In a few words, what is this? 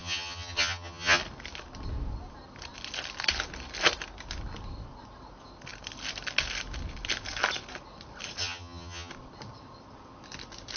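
card pack wrapper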